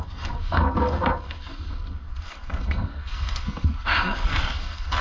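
Dry, cut palm fronds rustling and crackling as someone moves through them, with a few sharp knocks in the first second and a half and a steady low rumble on the microphone underneath.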